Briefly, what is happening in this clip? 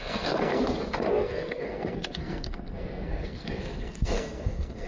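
Mountain bike tyres rolling over dry fallen leaves and dirt singletrack, a crunching rustle broken by sharp knocks and rattles from the bike over roots and bumps.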